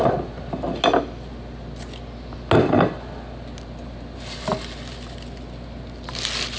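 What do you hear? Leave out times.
Kitchen knife cutting fresh spinach on a wooden cutting board.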